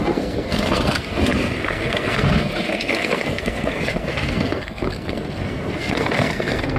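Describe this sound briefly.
Rustling and crinkling of plastic garbage bags and packaging being rummaged by hand inside a dumpster, with scattered knocks and clunks as items are shifted and pulled out.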